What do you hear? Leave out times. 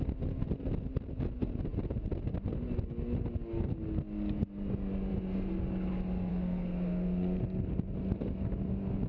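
Honda S2000's four-cylinder engine heard from inside the cabin while the car is driven hard on track. Its pitch climbs, holds steady and dips with the throttle.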